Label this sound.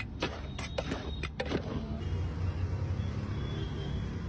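metal utensils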